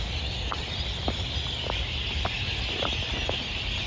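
Footsteps on stone paving at an even walking pace, a little under two steps a second, over a steady high-pitched background chorus.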